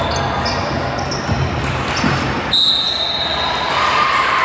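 Basketball game in a gym hall: a ball being dribbled on the court amid general hall noise, with one short, shrill whistle blast just under three seconds in.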